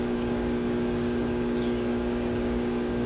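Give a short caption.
Steady motor hum with a strong low tone and evenly spaced overtones, unchanging throughout.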